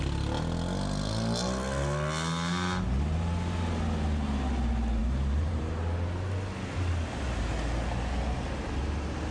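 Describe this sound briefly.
Car traffic on a street: engines running and cars driving past, with a steady hiss.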